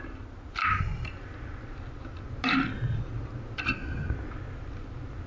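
Metal spoon scraping and clinking against a steel pan while turning a frying egg: about five short sharp scrapes, the loudest about a second in and a quick pair near the end, over a low steady rumble.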